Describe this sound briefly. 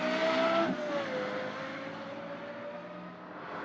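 Lexus LFA's V10 at speed on a race track.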